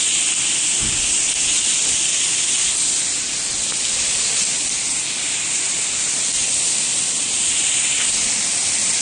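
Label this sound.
rain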